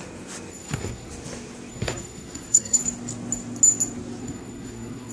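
A puppy's metal collar tags jingling in short clinks as it moves about, loudest between about 3 and 4 seconds in, with a couple of knocks before that.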